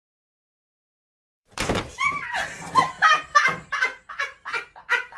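Silence for about two seconds, then a person laughing hard in rapid repeated bursts, about four a second.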